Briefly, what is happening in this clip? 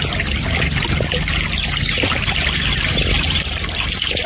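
Water trickling and splashing steadily into a pond.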